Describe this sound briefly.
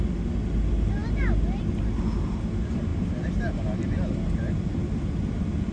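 Steady low rumble inside the cabin of a Boeing 737-700 as it taxis onto the runway, its CFM56-7B turbofan engines at taxi power.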